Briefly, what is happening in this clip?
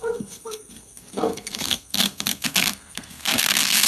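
Utility knife blade cutting and trimming glue-stiffened canvas along a painter's-tape edge: scattered knocks and scraping clicks.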